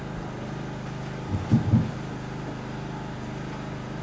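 A steady low hum with a buzz of evenly spaced overtones, with three brief low sounds about one and a half to two seconds in.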